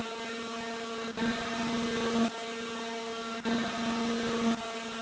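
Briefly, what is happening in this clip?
Shapeoko XXL CNC machine's Carbide 3D router running at speed with the bit cutting into the wood stock.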